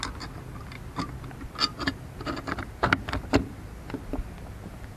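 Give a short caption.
Irregular clicks, clinks and knocks of metal mounting hardware being handled and fitted.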